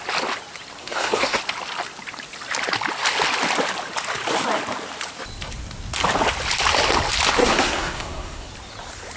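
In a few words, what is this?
dog splashing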